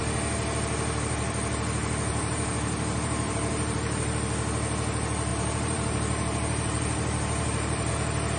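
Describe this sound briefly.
Mobile car-body baler's engine and hydraulic system running steadily as its grab arm moves a scrap car shell, a constant drone with a few steady whining tones.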